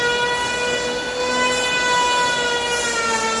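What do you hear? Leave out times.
Handheld electric power planer running with a steady high whine, its pitch sagging a little as the blades bite into a Korean red pine slab.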